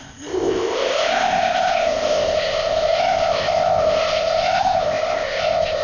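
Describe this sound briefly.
FPV quadcopter's brushless motors and propellers whining, the pitch rising and falling with the throttle.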